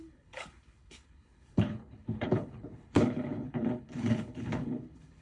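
Items being set down and shifted on a wooden shelf: a few light clicks, then a run of knocks and scrapes against the wood from about two seconds in.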